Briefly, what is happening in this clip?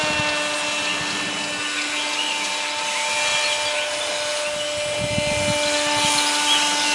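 Motor and propeller of a radio-controlled paramotor running steadily in flight with an even buzzing tone.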